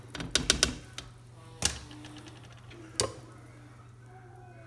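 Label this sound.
pot lid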